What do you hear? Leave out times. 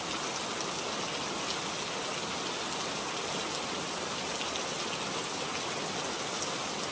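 Steady rain falling, an even hiss made of many small drop impacts that holds at the same strength throughout.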